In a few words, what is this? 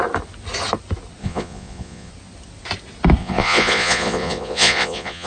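hair dryer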